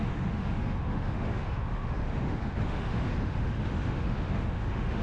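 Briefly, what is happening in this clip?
Steady road noise of a car driving along: a constant low tyre-and-road rumble with wind noise over it and no sudden sounds.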